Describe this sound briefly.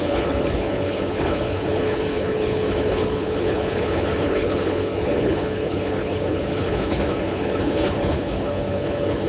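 Appenzeller Bahnen electric train running along the track, heard from the carriage window.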